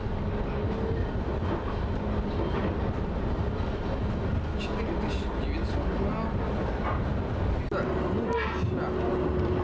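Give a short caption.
Cabin running noise of a Pesa Fokstrot (71-414) tram travelling fast on uneven track.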